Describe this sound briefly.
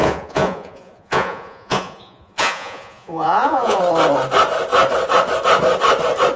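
Hand saw cutting through a wooden plank.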